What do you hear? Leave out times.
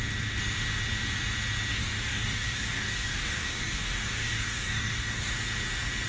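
Quadcopter camera drone's propellers buzzing steadily in flight, a constant low hum with a thin high tone over it.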